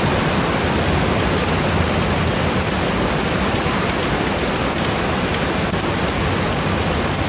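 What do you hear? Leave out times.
Steady, heavy rain falling, an even, dense hiss with no let-up.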